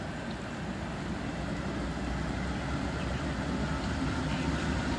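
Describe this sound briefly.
Norfolk Southern diesel freight locomotive approaching, its engine rumble and rolling wheels growing steadily louder.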